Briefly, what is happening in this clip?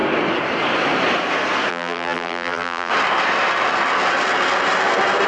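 Jet noise from an F/A-18 Hornet's twin General Electric F404 turbofan engines as the fighter flies overhead.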